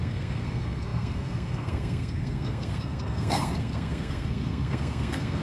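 Outdoor ambience dominated by a steady low wind rumble on the microphone, with faint water sloshing as a person wades through shallow water and one short splash about three seconds in. A faint, regular high ticking runs underneath.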